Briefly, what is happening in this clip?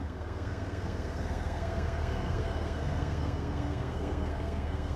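Wind buffeting the microphone.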